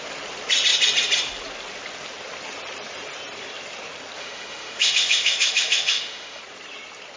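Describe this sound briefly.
Forest ambience.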